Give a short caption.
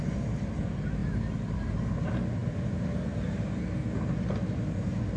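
JCB 4DX backhoe loader's diesel engine running steadily under load while the backhoe arm dumps and digs soil.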